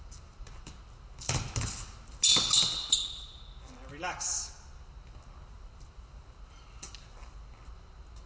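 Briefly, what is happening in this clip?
Fencing footwork in sneakers on a hall floor.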